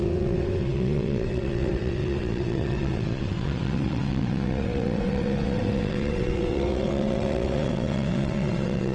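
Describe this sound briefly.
Motorcycle engine running under way, its pitch slowly rising and falling several times as the throttle opens and closes, with steady road and wind noise underneath.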